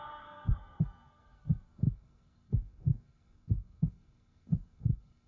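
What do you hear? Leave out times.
Heartbeat sound.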